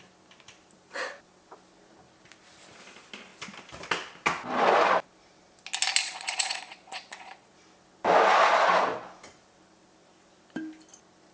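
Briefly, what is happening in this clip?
Tabletop handling sounds of a pan, a glass bottle and a glass of ice: separate knocks and clinks, with several short rushes of noise.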